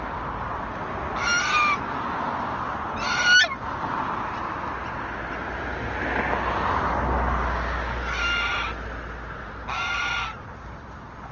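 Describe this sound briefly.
Domestic swan goose (white Chinese goose) honking.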